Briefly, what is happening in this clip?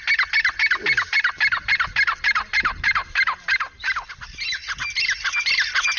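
A bird calling close by.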